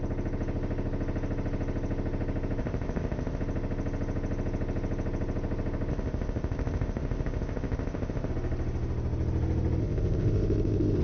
Sound effects > Other mechanisms, engines, machines
washing machine centrifugation phase
A washing machine during its final centrifugation phase, recorded at various angles while staying some time in each position. Might have other noises near the end. Recorded with Zoom H2.
centrifugation, centrifuge, machine, washing